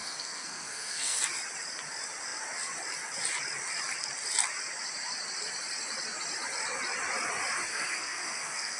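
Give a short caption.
Insects chirring steadily outdoors: a high-pitched, finely pulsing trill that runs on without a break.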